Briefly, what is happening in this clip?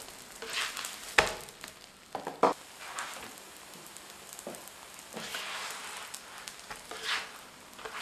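Stuffed msemen frying on an electric griddle with a steady sizzle that swells now and then. A few sharp knocks and scrapes of a spatula on the griddle break in as the crêpes are turned.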